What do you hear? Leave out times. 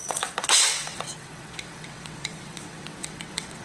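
A Makita 18V brushed cordless jigsaw run with no load, its blade stroking in the air.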